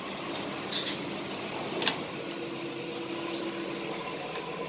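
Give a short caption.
Interior running noise of an ADP class diesel railcar in motion: a steady hum with scattered clicks and rattles.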